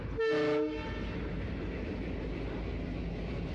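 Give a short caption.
WDM3D ALCO diesel locomotive's 16-cylinder ALCO 251 engine chugging slowly as it pulls past.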